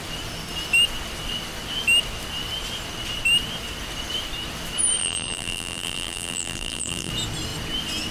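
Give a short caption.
Rainforest swamp ambience: a steady chorus of frogs and crickets chirring, with scattered bird chirps and rain hissing underneath.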